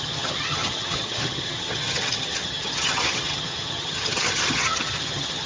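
Dry leaves crackling and rustling as the monkeys shift on the leaf litter, with louder crunches about three and four and a half seconds in, over a faint steady high hum.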